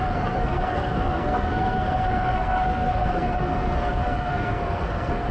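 Wind rushing over the microphone and tyres running on asphalt as a loaded touring bicycle rolls fast downhill, with a steady high whine throughout that drops slightly in pitch near the end.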